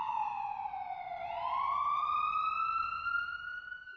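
Emergency-vehicle siren wail: one slow cycle, the pitch sliding down for about a second and a half, then climbing back up, getting quieter near the end.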